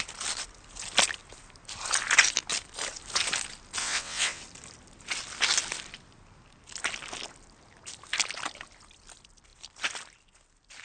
steps on wet area
Steps with rubber boots on a wet field.
Close up.
Differents soils, wet field, puddle, path with fallen leaves.
France jan2023
Recorded with schoeps cMC6 MK41
recorded on Sounddevice mixpre6
boots, countryside, feet, field, Field-recording, footstep, footsteps, meadow, rubber, soil, step, steps, walk, walking, water, wet